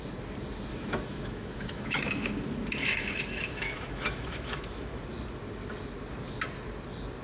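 Scattered metal clicks, clinks and scrapes from a screwdriver levering the pads against the front brake rotor of a 2006 Mitsubishi Outlander to push the twin caliper pistons back a little at a time. The busiest clatter comes about two to three and a half seconds in, with single sharp ticks around one, four and six and a half seconds.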